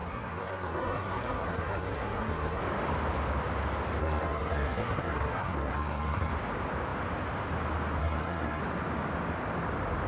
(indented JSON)
{
  "title": "velbert, langenberg, dr.hans karl glinz str, autotunnel - velbert, langenberg, dr.hans karl glinz str, autotunnel 03",
  "description": "mono richtmikrophon aufnahme in autotunnel, morgens\nsoundmap nrw: social ambiences/ listen to the people - in & outdoor nearfield recordings",
  "latitude": "51.35",
  "longitude": "7.12",
  "altitude": "130",
  "timezone": "GMT+1"
}